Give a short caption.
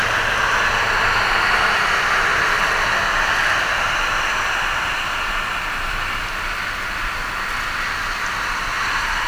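Steady hiss of freeway traffic beside the path.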